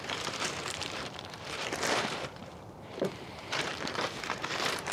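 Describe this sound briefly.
Clear plastic zip-top bag crinkling and rustling as gloved hands open and shake it out. The rustles come in irregular bursts.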